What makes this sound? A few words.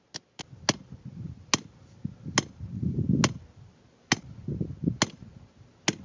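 hammer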